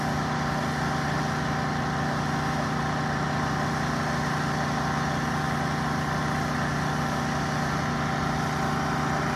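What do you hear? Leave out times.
Small engine of a petrol pressure washer running steadily at a constant speed, with an unchanging hum.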